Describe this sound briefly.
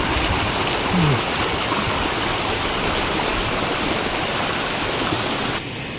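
Shallow mountain stream rushing steadily over a stony bed.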